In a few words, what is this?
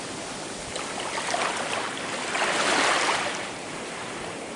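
ocean waves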